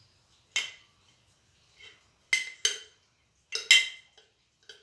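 Steel kitchen utensils clinking: about eight sharp metallic clinks, each with a short ring, at uneven intervals. The loudest are two close pairs, the last about four seconds in.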